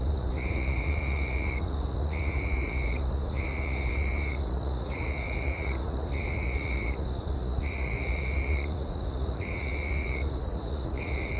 The park at night, The distant sound of traffic and Sound of the waves, Zoom H6 M/S